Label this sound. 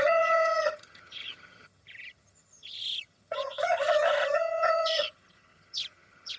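rooster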